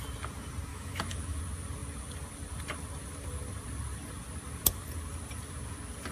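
A few light clicks and a brief rustle of hands working the plastic bleeder clip and hose on a clutch slave cylinder, over a steady low hum. The sharpest click comes about four and a half seconds in, and the rustle comes near the end.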